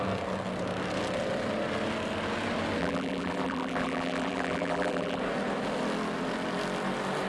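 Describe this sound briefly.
A pack of hobby-class pickup race trucks running on an oval track: several engines at once, rising and falling in pitch as the trucks work through the turns and down the straights.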